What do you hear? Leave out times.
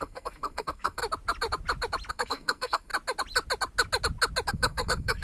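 Chukar partridge calling.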